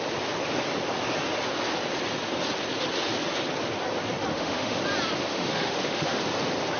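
Rough sea surf breaking and washing against the shore, with wind buffeting the microphone: a steady rushing noise.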